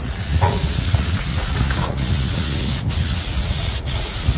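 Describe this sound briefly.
Compressed-air spray gun with a siphon cup spraying paint: a steady hiss over a low rumble.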